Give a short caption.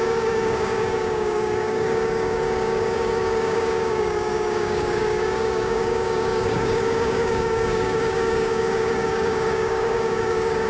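Brushless motors and propellers of a 250-size quadcopter whining, heard from its onboard camera.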